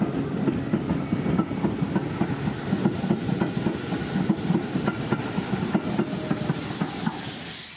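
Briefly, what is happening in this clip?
Heritage train of varnished teak Metropolitan Railway carriages running through a station: a steady low hum with the wheels clicking over the rail joints.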